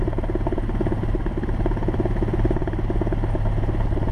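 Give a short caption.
Cessna 172SP's Lycoming four-cylinder engine and propeller running steadily at low taxi power, heard loud inside the cabin as a low, even drone.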